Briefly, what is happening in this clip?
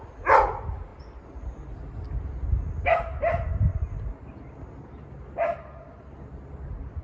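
A dog barking.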